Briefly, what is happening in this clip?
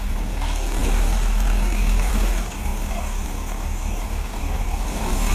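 Cat 424B backhoe loader's diesel engine working under load, swelling and easing as the loader drives and lifts its bucket of soil.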